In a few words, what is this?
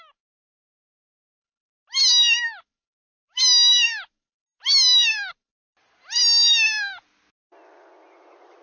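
lemur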